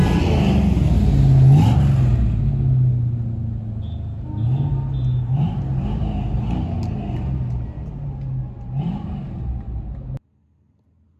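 Car horn tooting at the start, then a car engine heard from inside the cabin, revving up several times with its pitch rising each time. The sound cuts off suddenly about ten seconds in.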